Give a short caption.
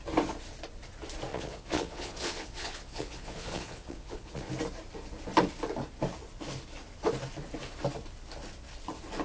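Soft handling clicks and rustles.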